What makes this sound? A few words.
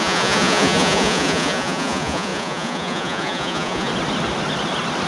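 ocean waves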